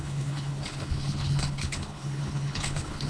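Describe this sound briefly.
Typing on a computer keyboard: a handful of separate, irregular key clicks over a steady low hum.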